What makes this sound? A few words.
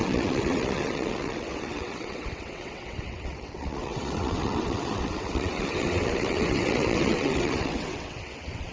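surf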